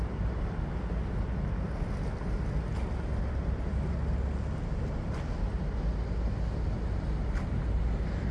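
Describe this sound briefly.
Indian Pacific passenger train running: a steady low rumble with wind noise on the microphone and a few faint clicks.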